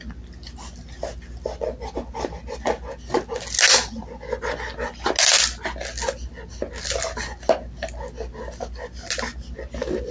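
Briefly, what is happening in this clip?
A dog chewing and gnawing a dried beef cheek roll, making irregular crunching and tearing sounds.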